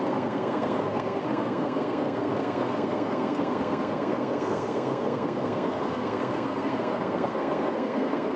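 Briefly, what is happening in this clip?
Automatic gantry car wash machine washing the car, heard from inside the car: a loud, steady rush of water spraying over the body and windshield.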